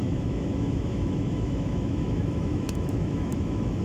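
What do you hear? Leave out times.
Jet airliner cabin noise at a window seat beside the engine in flight: a steady, unchanging rush of engine and airflow noise, heaviest in the low end, with a faint steady high whine.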